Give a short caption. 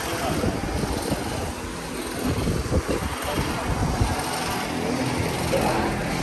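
Chatter of a crowd of tourists moving through a hall, no single voice standing out, with irregular low rumbling on the microphone.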